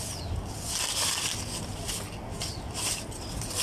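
Torn scrap paper rustling in short, irregular bursts as hands push the pieces into plastic buckets.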